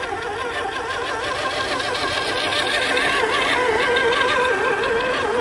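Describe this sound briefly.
Electric motors and geared drivetrains of RC scale crawler trucks whining as they drive over a dirt trail, the pitch wavering up and down with the throttle over a steady high whine. The sound grows steadily louder as the trucks come closer.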